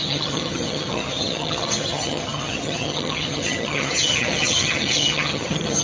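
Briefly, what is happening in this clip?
Birds calling.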